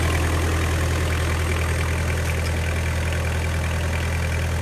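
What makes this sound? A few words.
mower engine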